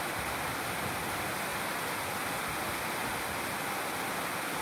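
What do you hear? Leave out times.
Water spilling over a small concrete weir and churning into the channel below: a steady, even rush of falling water.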